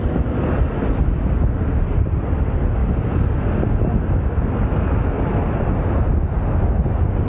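Steady road and traffic noise from a moving car, with low wind rumble on the microphone of a camera mounted on the car's roof.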